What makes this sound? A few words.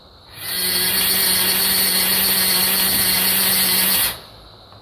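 electric motor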